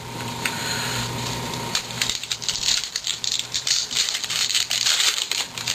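Stack of paper baseball cards being handled and flipped through by hand, a quick run of light clicks and rustles starting about one and a half seconds in.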